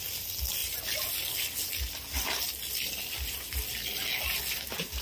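Water spraying from a garden hose onto soil and plants, a steady hiss, with a few soft knocks.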